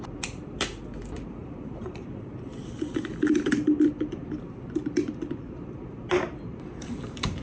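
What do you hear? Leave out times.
Liquid poured and dripping into a glass flask, with scattered clicks and knocks of the bottle and glass being handled.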